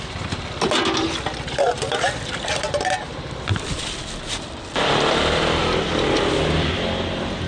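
Wire-mesh strainer and utensils clinking and knocking against a stainless-steel pot as cooked thin wheat noodles are dipped in hot water. About five seconds in, a steady hiss from the stove starts suddenly.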